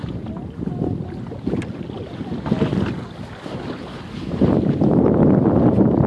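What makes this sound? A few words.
wind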